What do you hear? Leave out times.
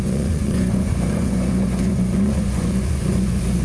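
Can-Am Renegade 500 ATV's single-cylinder engine running hard through a creek, its pitch rising and falling several times as the throttle is worked, with water spraying off the tyres.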